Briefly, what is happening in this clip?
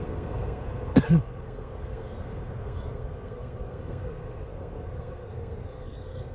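Low rumble of a passing train, fading away.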